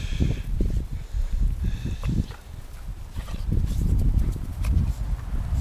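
Two young dogs, a pit bull and an American Staffordshire terrier puppy, play-wrestling, with scuffling and low, irregular rumbling growls throughout. A short high-pitched whine comes at the very start and another about two seconds in.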